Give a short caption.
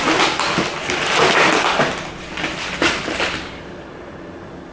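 Packaging crinkling and rustling as it is handled and dug through.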